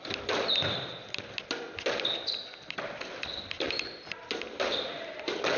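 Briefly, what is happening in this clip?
Squash rally: the ball is struck by rackets and smacks off the court walls, each hit echoing in the court, while players' shoes squeak on the wooden floor again and again.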